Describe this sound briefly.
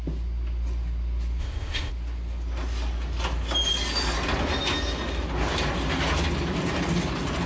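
Old sectional steel garage door being raised by hand.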